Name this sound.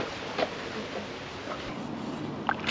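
pouring tea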